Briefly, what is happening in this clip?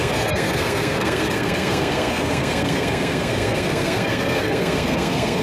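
Locomotive-hauled passenger train departing and rolling past close by: a loud, steady rumble of the coaches' wheels on the rails.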